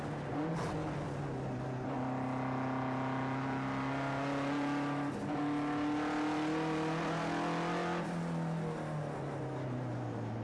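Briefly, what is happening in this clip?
Onboard sound of a classic SAAB 900 race car's turbocharged four-cylinder engine under racing load, heard from inside the cabin.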